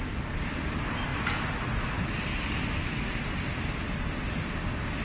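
Powered roller conveyor running steadily as a loaded pallet of corrugated board rolls along it, a continuous low mechanical rumble. A brief click about one and a half seconds in.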